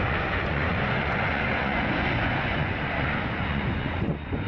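Jet engines of a three-engine widebody freighter flying low on final approach with its landing gear down: a steady jet roar with a breathy hiss, which thins out near the end.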